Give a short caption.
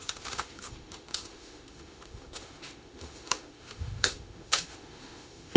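Scattered sharp clicks and snips of a hand cutter and plastic parts as packing is cut and removed inside a Bambu Lab P1P 3D printer's frame.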